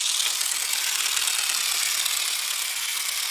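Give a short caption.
Steady, even rushing noise with no distinct events, starting abruptly at the opening.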